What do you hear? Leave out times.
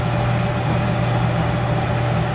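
Steady low machine hum of barn equipment, with a faint steady higher tone over it.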